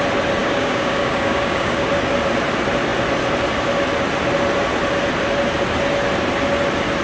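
Steady hum and hiss of an underground metro platform, with a continuous mid-pitched tone over an even rushing noise that does not change.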